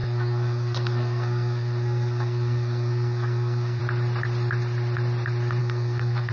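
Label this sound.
electrical hum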